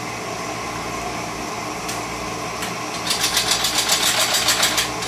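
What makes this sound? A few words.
pressure cooker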